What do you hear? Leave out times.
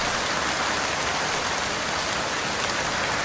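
Steady rain falling, an even hiss of drops, with a few slightly louder spatters.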